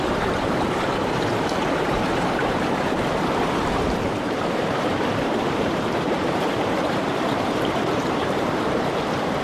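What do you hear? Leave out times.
Small rocky creek flowing over stones, a steady rush of water.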